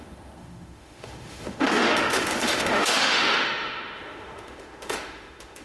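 Metal salmon ladder bar clanking and scraping against the ladder's rungs as it is worked up the ladder: two loud hits about a second apart, the second ringing away over a second or so, then a lighter knock near the end.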